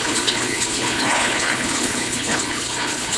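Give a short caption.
Steady faint water trickle, with a low steady hum underneath.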